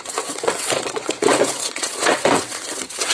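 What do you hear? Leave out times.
Plastic packaging bags crinkling, with irregular clicks and knocks of hard plastic as a cordless drill and its attachment heads are handled.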